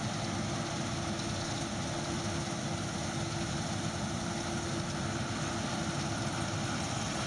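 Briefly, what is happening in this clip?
Claas Lexion combine harvester working in wheat: a loud, steady drone of engine and threshing machinery under load.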